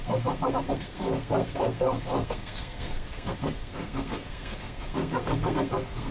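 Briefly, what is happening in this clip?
Pen scratching on paper as lines are drawn and hatched, in short bursts of quick strokes with pauses between them.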